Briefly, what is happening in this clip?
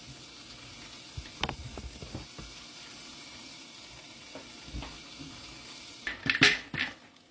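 Electric popcorn maker with a clear dome: a steady hiss as the kernels heat.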